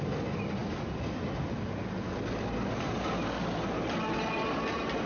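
A Tosaden street tram running on its rails, a steady rumble of wheels and running gear, with faint high whining tones joining in about three and a half seconds in.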